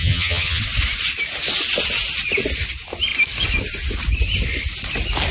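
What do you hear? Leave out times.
Outdoor field ambience: wind and handling noise rumbling unevenly on the microphone under a steady high hiss, with a few short bird chirps.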